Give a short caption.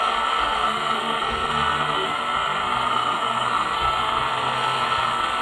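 Helicopter engine and rotor noise heard from inside the cabin.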